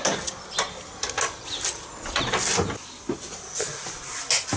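Wooden shed door being unbolted and opened: a run of irregular clicks, knocks and rattles.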